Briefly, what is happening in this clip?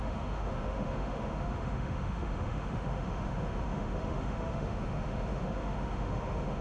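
Steady rumbling running noise of a train moving along the track, heard from the front of the train, with a faint steady high tone.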